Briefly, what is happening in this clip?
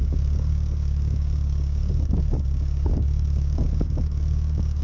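1975 BMW 2002's four-cylinder engine idling steadily at the tailpipe while still warming up from a cold start: a deep, even drone with irregular short ticks over it.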